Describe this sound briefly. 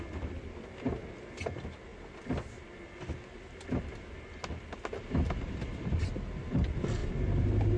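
Car driving on a rain-soaked street, heard from inside the cabin: a steady low road and engine rumble with wet-tyre hiss and rain on the windshield.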